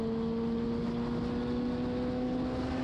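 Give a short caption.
Suzuki GSX-S750's inline-four engine pulling hard in one gear.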